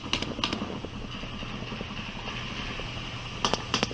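Underwater recording of a sperm whale coda of regularly spaced clicks, the Galapagos 'six regular' (6R) type: the last clicks of one coda, about three a second, in the first second, then steady hiss of sea noise, then another run of evenly spaced clicks starting near the end.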